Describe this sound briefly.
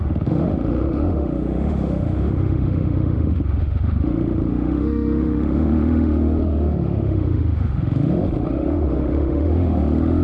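2007 Suzuki RM-Z450 motocross bike's single-cylinder four-stroke engine under race throttle, its pitch climbing and dropping again and again as it is revved hard, backed off and shifted between corners and straights.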